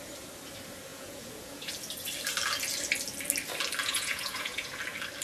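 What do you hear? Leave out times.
Wet nettle leaves handled and squeezed in a metal pot of water.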